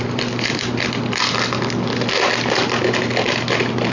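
Foil wrapper of a 2010 Panini Epix football card pack crinkling in the hands as it is opened, in two louder bursts about one and a half and two and a half seconds in.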